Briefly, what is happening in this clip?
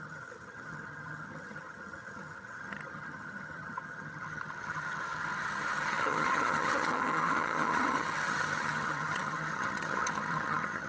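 Toyota Land Cruiser engine running steadily as it drives off-road over sand, heard from outside the body.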